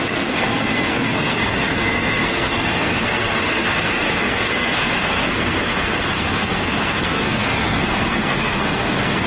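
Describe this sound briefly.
Double-stack intermodal freight train rolling past close by: the steel wheels of the loaded well cars make a steady rumble and clatter over the rails, with faint high ringing tones above it.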